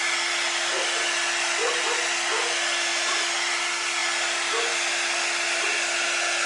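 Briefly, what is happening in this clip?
Handheld craft heat tool blowing steadily with a constant hum, drying wet ink on a glass jar.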